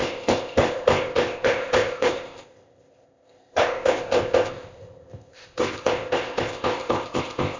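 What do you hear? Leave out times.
A hand hammer beating the edge of an 18-gauge steel sheet clamped over an I-beam, folding the lip up to a right angle.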